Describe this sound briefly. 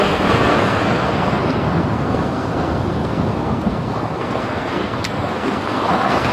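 Sea waves washing over shoreline rocks.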